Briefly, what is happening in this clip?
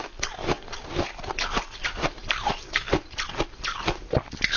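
A person biting and chewing soft, snow-like frozen ice close to a clip-on microphone: a continuous, dense run of crisp crunches.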